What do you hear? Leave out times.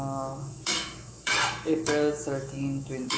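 A utensil stirring ground beef and cabbage in a frying pan.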